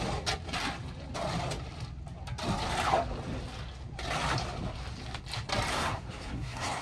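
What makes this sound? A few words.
shovel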